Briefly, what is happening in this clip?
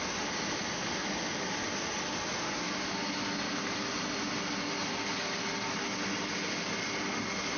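Steady mechanical hum and air noise of running room machinery, with a few faint held tones and no change in level.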